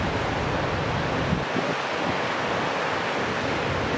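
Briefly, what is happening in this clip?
Wind buffeting the microphone: a fluctuating low rumble over a steady rushing hiss.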